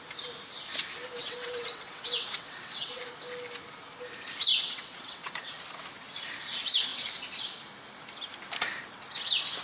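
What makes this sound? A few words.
puppy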